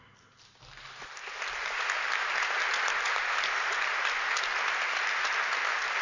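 A concert band's final chord dies away in the hall's reverberation, then audience applause starts about a second in and builds quickly to steady clapping.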